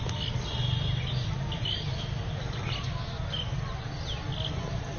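Short high bird chirps, a few each second, over a steady low rumble.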